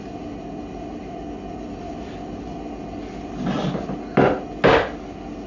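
Kitchen items set down on a counter: a short rustle, then two sharp knocks about half a second apart as a glass bowl and a wooden cutting board are put down, the second knock the louder. Before them there is only faint room sound.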